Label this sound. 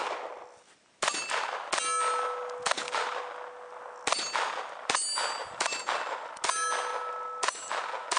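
pistol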